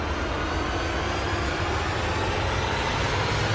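A loud, steady rumbling noise with a heavy low end, starting abruptly and holding level throughout.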